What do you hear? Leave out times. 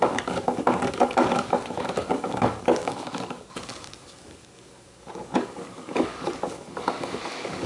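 Small hand screwdriver driving screws into the corners of a plastic electrical box cover, the screws scraping and creaking as they turn, between clicks and knocks as the box and tools are handled.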